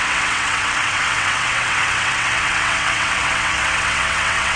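Steady hiss with a low mains hum and nothing else: background noise of an open radio audio line.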